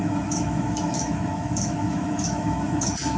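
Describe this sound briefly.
Diesel heater running on its lowest setting.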